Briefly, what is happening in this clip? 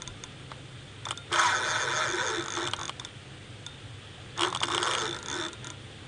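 Fishing reel's drag buzzing as a hooked Wels catfish pulls line off the spool.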